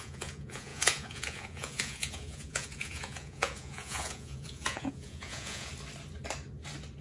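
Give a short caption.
Packaging of a donut-shaped eyeshadow palette crinkling and rustling as it is handled and opened, with scattered small clicks and taps, over a low steady hum.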